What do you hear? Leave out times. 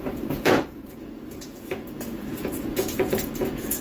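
Handling noise: a few sharp knocks and small clicks as an aluminium stair nosing and a strip of LVT are set down and shifted on the floor.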